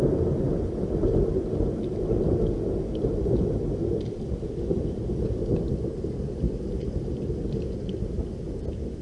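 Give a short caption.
Thunder from a lightning strike about 1.4 km away: a sudden clap.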